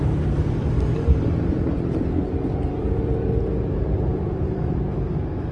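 Road traffic: a car driving over the level crossing and away, with a steady low traffic rumble.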